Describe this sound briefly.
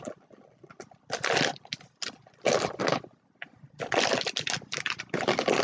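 Rustling and crinkling of packaged dog treats being handled and pushed into place in a basket, in irregular fits and starts with short pauses.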